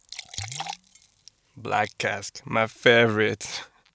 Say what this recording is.
Speech > Solo speech
Surfer dude - Black cask my favoruite
Subject : Recording my friend going by OMAT in his van, for a Surfer like voice pack. Here a line when I popped out the.PLANTATION RUM Black Cask Barbade Venezuela Date YMD : 2025 August 06 Location : At Vue de tout albi in a van, Albi 81000 Tarn Occitanie France. Shure SM57 with a A2WS windshield. Weather : Sunny and hot, a little windy. Processing : Trimmed, some gain adjustment, tried not to mess too much with it recording to recording. Done inn Audacity. Some fade in/out if a oneshot.
2025, 20s, A2WS, Adult, August, Cardioid, Dude, English-language, France, FR-AV2, In-vehicle, Male, mid-20s, Mono, RAW, rum, Single-mic-mono, SM57, Surfer, Tascam, VA, Voice-acting